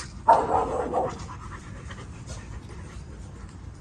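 XL bully dogs panting, with a sharp click and a brief louder sound about half a second in.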